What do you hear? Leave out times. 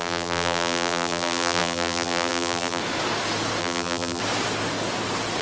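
Wind on the microphone over the rush of wake and surf water as motor yachts pass at speed.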